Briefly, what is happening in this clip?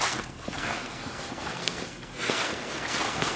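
Shuffling and rustling from someone moving about and posing.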